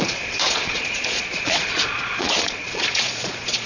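Rustling, shuffling and scattered knocks as two people haul a limp man up to sitting on a hospital gurney, with clothing and bedding rustle and a few sharp creaks or knocks. Underneath runs a faint steady high-pitched tone.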